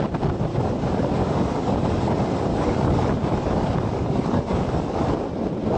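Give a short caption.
Storm wind blowing hard across the microphone of a camera on an electric motorcycle riding at speed, a loud, steady rushing noise. No motor note stands out above it.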